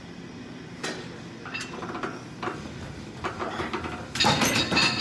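Steel gym frame clanking and rattling as a heavy truck tire is worked onto it: scattered knocks at first, then a burst of loud metallic clanks with a ringing tone near the end.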